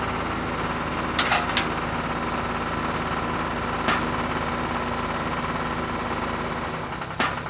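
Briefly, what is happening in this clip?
Small motor of a miniature tomato press running with a steady hum.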